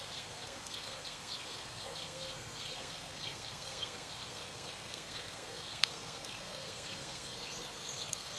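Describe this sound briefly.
Small birds chirping and trilling over a steady low outdoor rumble.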